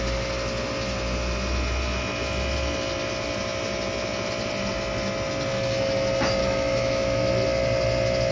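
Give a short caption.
A small aquarium pump humming steadily.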